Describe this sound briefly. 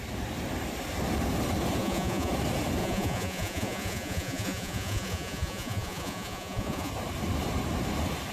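Ocean surf breaking and washing up the beach.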